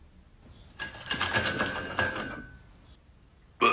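Rustling and scraping as a plush llama toy is pushed across a wooden parquet floor, starting about a second in and lasting about a second and a half. A brief sharp burst follows near the end.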